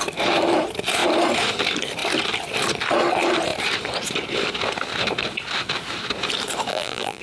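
Close-up crunching and chewing of a mouthful of powdery refrozen ice, a quick run of crisp crackles with heavier crunches now and then.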